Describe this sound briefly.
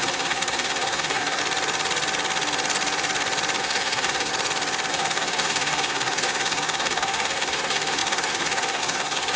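Steady mechanical whirr of a running film projector with a constant hum, unchanging throughout.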